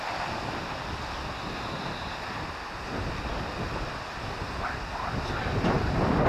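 Wind blowing across the microphone over choppy water lapping at the boat's hull, swelling into a stronger gust near the end.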